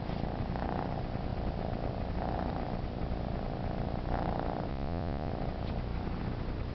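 Tabby kitten purring close to the microphone, a steady faint purr that swells three times, about every two seconds.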